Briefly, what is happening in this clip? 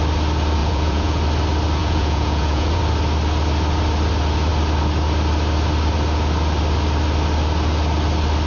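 Cessna light aircraft's piston engine and propeller droning steadily in flight, a loud, even, deep hum that does not change.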